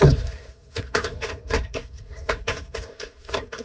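Tarot cards being handled off the deck: a sharp card snap just after the start, then a run of quick, irregular clicks and taps as cards are slid and flicked.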